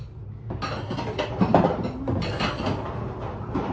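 Irregular clinks and knocks of ceramic plates and kitchenware being handled and stacked.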